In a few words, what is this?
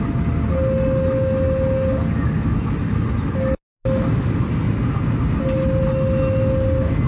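level crossing alarm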